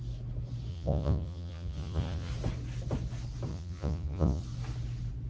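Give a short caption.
Whiteboard eraser wiping dry-erase marker off a whiteboard in scrubbing strokes, with a few light knocks against the board.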